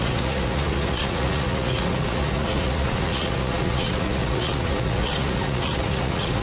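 Small scissors snipping leather: a dozen or so faint, short, irregular snips as the uneven excess edge of a leather earring piece is trimmed away.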